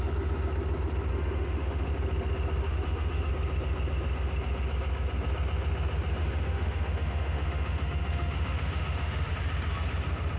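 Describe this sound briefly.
ZCU-30 diesel-electric locomotive pulling a departing passenger train.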